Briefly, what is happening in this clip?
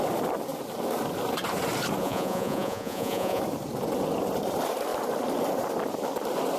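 Skateboard wheels rolling steadily over plank boardwalk decking, a continuous rumbling roll with a few sharper clicks along the way.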